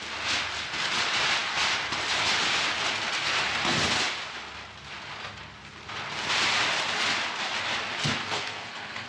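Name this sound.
masking paper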